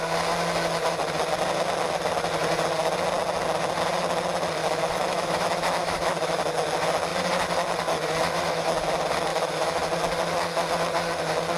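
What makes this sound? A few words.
quadcopter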